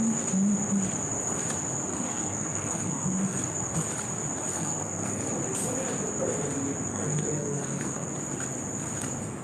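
Crickets trilling steadily: one continuous high-pitched trill that does not stop, with a faint low murmur beneath.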